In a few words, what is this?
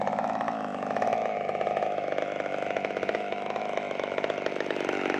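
chainsaw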